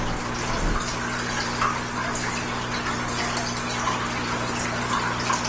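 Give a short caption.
Water running steadily, with a low steady hum beneath it.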